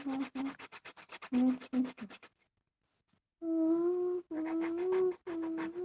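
Rapid back-and-forth scratching of a coloured pencil on paper as the background is coloured in, about eight strokes a second, pausing briefly about halfway. After the pause, a steady pitched hum sounds over the scratching.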